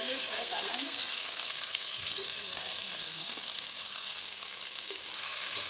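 Sliced eggplant dropped into hot oil sizzles loudly the moment it lands, then keeps frying with a steady sizzle. Near the end the slices are stirred with a wooden spatula.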